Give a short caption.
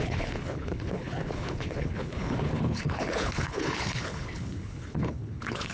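Water and wind noise around a fishing kayak, with scattered short knocks and clicks against the hull and gear.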